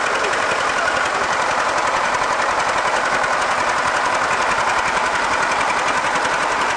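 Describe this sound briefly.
An engine running steadily, a fast even chatter that does not change or pause.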